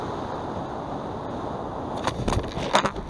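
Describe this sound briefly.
A cluster of model rocket motors igniting at liftoff, heard from a camera riding on the rocket.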